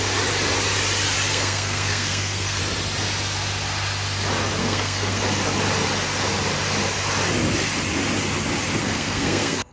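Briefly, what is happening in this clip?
Self-serve car wash high-pressure wand spraying water over a car, a steady hiss over a low hum.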